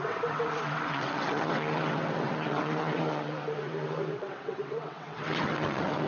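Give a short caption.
Engines of several Škoda Octavia Cup race cars running hard as a pack passes, their notes rising and falling with throttle.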